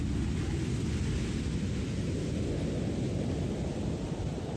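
Ocean surf breaking and washing up a beach, under a heavy low rumble.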